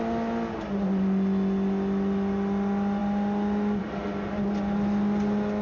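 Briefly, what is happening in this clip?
Citroën AX GT rally car's four-cylinder engine heard from inside the cabin, run hard at high revs with the pitch climbing slowly along the straights.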